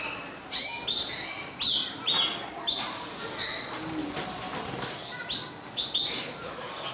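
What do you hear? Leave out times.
Caged canaries giving short chirping calls again and again and fluttering their wings.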